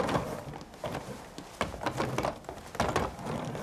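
Footsteps and light knocks of people moving through a doorway into a hallway: a handful of short, irregular taps and shuffles.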